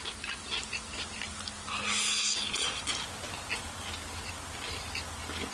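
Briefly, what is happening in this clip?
Close-miked chewing of food, with wet mouth clicks scattered throughout.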